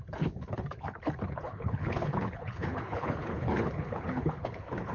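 Sea water splashing and swishing as a wooden paddle is pulled through it from the bow of a small outrigger canoe. There are a few light knocks in the first second or so, then a steady rushing of water.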